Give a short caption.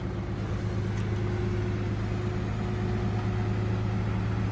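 Dump truck's diesel engine running while it reverses, with a reverse alarm beeping steadily.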